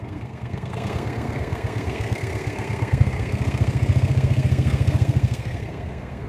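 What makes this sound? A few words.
motorcycle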